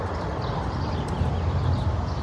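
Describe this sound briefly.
Horse cantering in a sand arena.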